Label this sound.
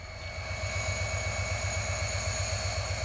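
diesel locomotive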